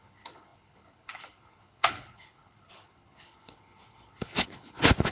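Clicks and taps on a laptop's keys and touchpad: single clicks spaced about a second apart, then a quicker run of louder taps near the end.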